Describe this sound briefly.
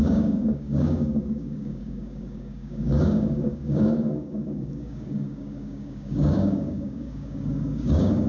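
S550 Mustang GT's 5.0 V8 through Borla S-type axle-back mufflers with the resonators deleted, idling with a steady low rumble and blipped up in short throttle revs, about fifteen times, often in pairs.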